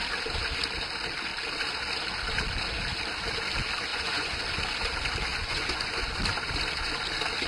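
Water jets from small pipes through a scale-model dam, and water spilling over its model spillway, splashing steadily into the water of a clear tank below, as a continuous rushing and splashing noise with a heavy low rumble.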